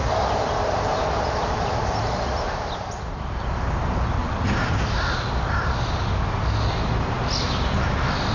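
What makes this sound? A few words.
birds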